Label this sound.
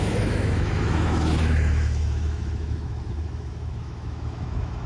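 motorcycle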